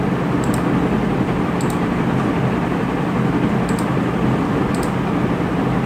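Computer mouse button clicking five times, a second or two apart, over a steady hiss and low hum.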